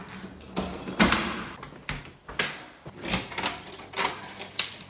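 Handling noises: a brief rustle about a second in, then a series of separate clicks and knocks.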